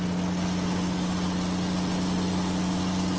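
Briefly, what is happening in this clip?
Radio-controlled CAT hydraulic excavator model running with a steady, engine-like hum while it digs and loads a toy dump truck.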